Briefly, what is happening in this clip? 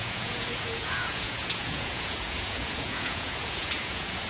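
Heavy monsoon rain falling steadily on a cement road and the wet grass and shrubs beside it: a dense, even hiss with the sharper ticks of single drops striking the surface.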